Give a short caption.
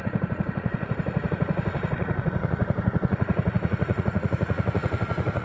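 Boeing CH-47 Chinook tandem-rotor helicopter close by, its two rotors beating in a fast, even rhythm with a steady whine from its twin turboshaft engines, as it hovers low and descends to land.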